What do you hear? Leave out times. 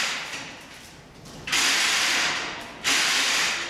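Hand chain hoist being hauled under the weight of a heavy steel shelving unit, its chain rattling and clattering through the hoist.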